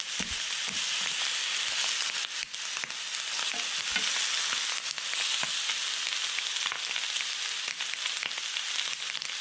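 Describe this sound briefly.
Chunks of meat on the bone frying in a hot pan.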